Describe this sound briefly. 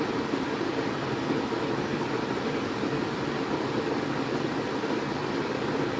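Steady background hiss of room noise.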